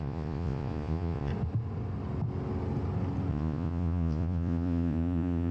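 Engine of a small fishing boat running steadily with a constant hum, over an uneven low rumble.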